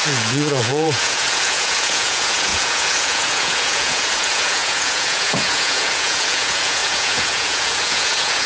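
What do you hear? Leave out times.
Steady sizzle of squirrel meat frying in oil in a wok over a wood fire, with an occasional sharp click.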